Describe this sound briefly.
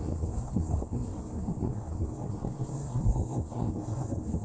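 Honda Win 100's small single-cylinder engine running steadily as the motorcycle is ridden along, under a constant rush of road and wind noise.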